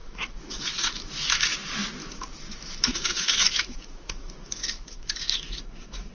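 Small knife slicing through ripe tomatoes held in the hand, a series of short, irregular crisp cuts through the skin and flesh.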